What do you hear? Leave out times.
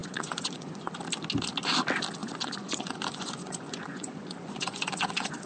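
Close-up chewing and crunching of food.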